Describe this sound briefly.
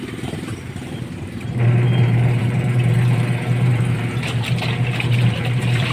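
Top-loading washing machine agitating a tub of water and clothes, with its belt drive re-tightened.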